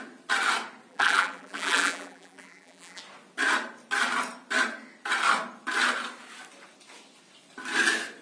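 A small hand tool scraping along a cement-plaster ceiling border moulding, shaping and smoothing it in quick back-and-forth strokes about two a second. There are two short pauses, about three and seven seconds in.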